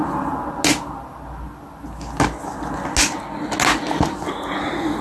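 Plastic Blu-ray case being handled and closed: about six sharp clicks and taps, irregularly spaced.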